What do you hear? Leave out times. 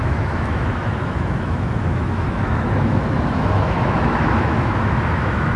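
Outdoor neighbourhood ambience: a steady low hum of traffic with two slow swells as vehicles pass.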